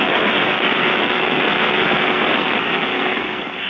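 Steady hiss of an open space-to-ground voice link, with a faint steady hum under it, while the answer from the space station is awaited. The hiss fades and cuts off at the end.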